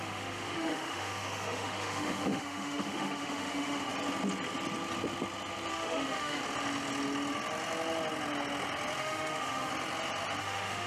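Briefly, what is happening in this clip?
Diesel engine of a Case skid-steer loader running and working, its pitch shifting now and then as it revs, with a few sharp knocks along the way.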